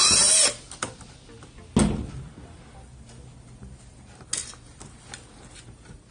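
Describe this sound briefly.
Cordless drill-driver backing out small laptop keyboard screws.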